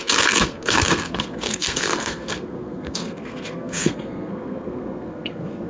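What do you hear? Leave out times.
A Magic: The Gathering booster pack's foil wrapper crinkling and tearing as it is ripped open by hand.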